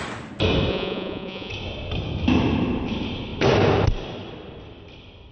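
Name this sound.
table tennis ball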